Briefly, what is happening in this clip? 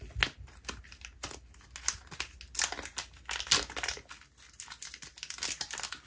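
Slime being stretched, squeezed and mixed by hand, making sticky crackling and popping sounds in bursts.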